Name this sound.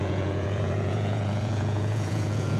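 truck engine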